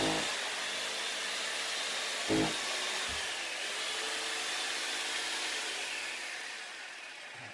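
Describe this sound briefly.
Corded power drill running in short bursts against a fridge-freezer door.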